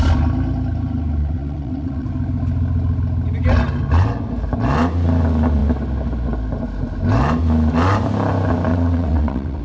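2006 GMC Sierra 4.3-litre V6 exhaust through a Flowmaster Super 10 muffler and dual side-exit tips. The engine starts up at the very beginning and idles with a solid rumble. It is revved twice, about four seconds in and again around seven to eight seconds in.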